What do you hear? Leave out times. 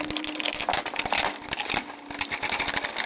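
Hands handling insulated wires and plastic parts in a small wooden relay box.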